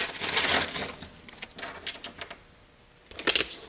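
Small metal hardware (T-nuts, washers and bolts) clinking and jingling as it is tipped out of a plastic bag onto a desk, a dense run of clicks over the first second or so that thins out by about two and a half seconds. A brief scuffing noise about three and a half seconds in.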